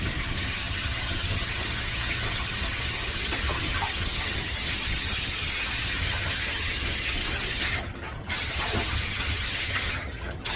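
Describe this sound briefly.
Water spraying from a salon shampoo-basin hand sprayer onto hair and into the basin, rinsing out hair dye.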